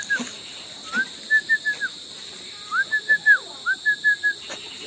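Repeated high whistled calls, four phrases about a second apart, each a rising note, a few quick notes at one pitch and a falling note.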